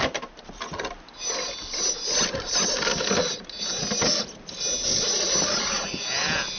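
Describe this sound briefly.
A 1:10-scale RC rock crawler's electric motor and geared drivetrain whining in stop-start bursts as it crawls over rock, with clicks and scrapes of its tires and chassis on stone.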